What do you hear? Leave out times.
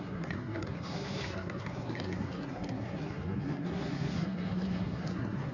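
Raccoons crunching and chewing food, heard as small scattered clicks over a steady low mechanical hum.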